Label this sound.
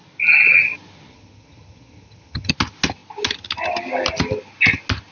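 keyboard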